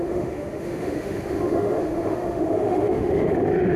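F-35 fighter jet's engine noise overhead, a steady rumble growing louder as the jet approaches.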